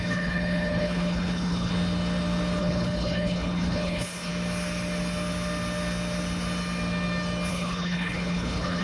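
A 5-axis CNC router's spindle running steadily as it mills the workpiece, a constant hum with a steady whine above it. Loudness dips briefly a little over three and a half seconds in.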